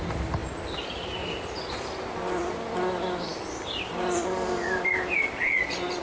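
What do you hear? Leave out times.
Bumblebees buzzing at tree echium flowers.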